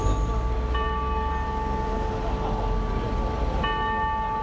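A bell struck twice, about three seconds apart, each stroke ringing on, over steady city-street traffic noise.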